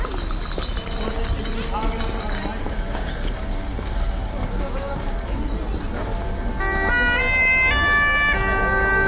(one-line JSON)
{"title": "Maybachufer, weekly market - market walk", "date": "2012-03-02 17:10:00", "description": "walk through crowded market. pipe player the entrance. the hour before it closes, many people come here to get cheap fruits and vegetables.\n(tech: SD702 DPA4060 binaural)", "latitude": "52.49", "longitude": "13.42", "altitude": "38", "timezone": "Europe/Berlin"}